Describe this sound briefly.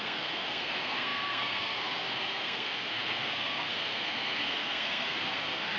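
Low surf breaking and washing up onto a sandy beach: a steady rush of waves.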